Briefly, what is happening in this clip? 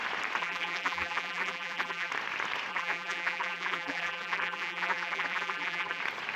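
Large theatre audience applauding.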